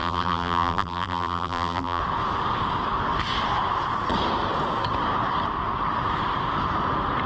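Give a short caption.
Ice hockey rink sound picked up from inside the goal: a steady hiss, with a few sharp knocks and scrapes of skates, sticks and puck on the ice scattered through it.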